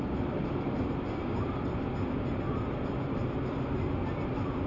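Kärcher automatic car wash's drying blower running with a steady, even rumble as its top nozzle bar passes down over the windshield, heard from inside the car.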